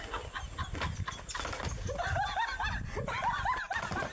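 A horse whinnies, a long quavering call in the second half, over the knocks of hoofbeats as it gallops off.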